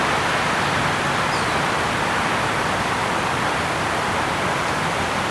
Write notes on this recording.
On a cloudless clear blue day, wind high in the trees creates a wash of white noise. It's a precursor of change -- by the time the recording is finished the sky is clouded over and threatening to rain. Major elements: * Nothing happens. And yet...